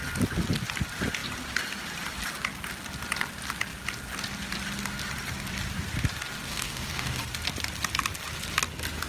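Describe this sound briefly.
Hail and heavy rain pelting a concrete sidewalk: a dense, steady hiss of rain packed with many sharp ticks of hailstones striking the pavement.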